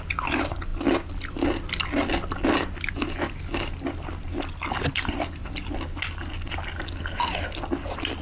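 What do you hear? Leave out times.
Close-up crunching and chewing as people bite into fresh lettuce-leaf wraps, a run of irregular crisp bites.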